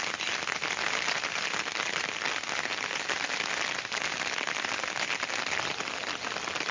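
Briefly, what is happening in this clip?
Steady rain falling, an even hiss of drops on the ground and surroundings.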